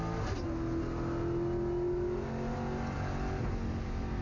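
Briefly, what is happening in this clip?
Race car engine heard from inside the cockpit.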